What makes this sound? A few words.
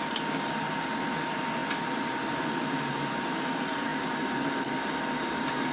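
screwdriver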